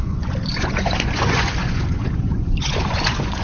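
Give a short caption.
Water splashing and sloshing as a hooked striped bass thrashes at the surface beside a fishing kayak, in irregular bursts, over a steady low rumble of wind on the microphone.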